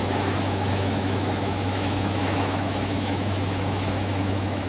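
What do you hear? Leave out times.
Steady electric hum with an even rushing noise underneath, holding constant throughout, like a running fan motor.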